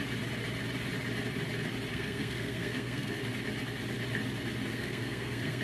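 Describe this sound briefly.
Food processor motor running steadily, puréeing basil pesto in the bowl; an even low hum with no change in speed.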